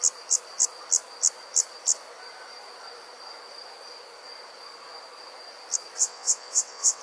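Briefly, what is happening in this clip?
Summer night insects.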